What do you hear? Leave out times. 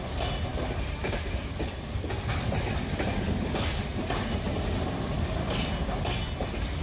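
Passenger coaches of an arriving train rolling past, with a steady rumble and the wheels clattering over rail joints in many short clicks.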